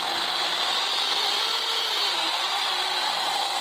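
A 24-volt cordless mini chainsaw running steadily under load, its chain cutting through a log of green ipê hardwood.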